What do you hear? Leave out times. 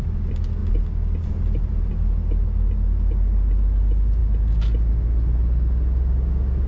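MAN truck's diesel engine and road rumble heard from inside the cab while driving, a steady low drone that swells and eases a few times. A few sharp clicks sound now and then.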